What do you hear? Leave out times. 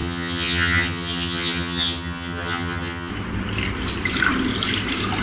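Tamarind water dripping and splashing off a wet hand into a steel pot of fish curry base: small irregular drips and splashes, a few of them sharper.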